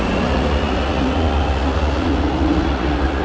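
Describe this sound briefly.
London Underground train running at the platform: a steady low rumble with a whining tone that drifts slowly in pitch.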